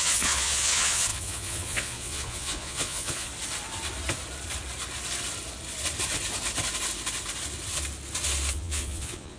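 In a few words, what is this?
hand mixing meat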